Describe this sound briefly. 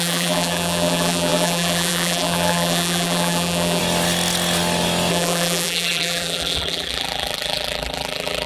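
STIHL petrol brushcutter engine revving up and running steadily at high speed while cutting grass.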